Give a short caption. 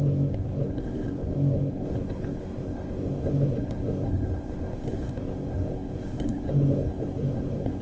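Steady in-flight drone of a Beechcraft Bonanza F33's piston engine and propeller.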